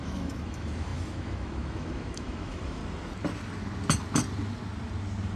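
Tableware clinking on a table: three sharp knocks of a ceramic mug and metal cutlery a little past halfway, the last two close together, over a steady low rumble.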